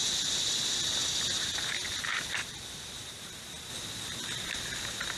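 A steady, high-pitched drone of insects in the summer yard. Over it come a few short rustles and clicks of Bible pages being handled and turned, about two and a half seconds in and again near the end.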